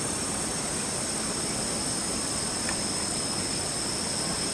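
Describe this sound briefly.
A steady, high-pitched chorus of insects singing, unbroken over faint background hiss.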